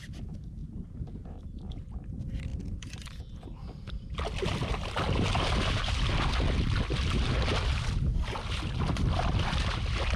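A hooked redfish thrashing and splashing at the surface right beside a kayak. The splashing starts suddenly and loudly about halfway through and keeps going, after a quieter stretch of water sounds and small clicks.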